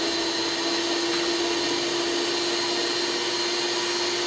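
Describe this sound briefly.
Electric stand mixer running steadily, its beaters turning in cake batter, with a steady motor whine.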